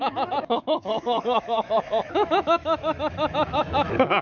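A man's rapid giggling laugh: a quick, unbroken run of short, high-pitched syllables, each rising and falling, about six a second.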